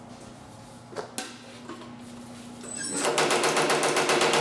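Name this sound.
power hammer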